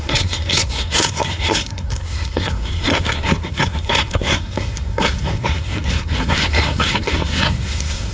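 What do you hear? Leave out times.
Small hatchet striking and scraping a dry branch, splitting it and stripping off its bark.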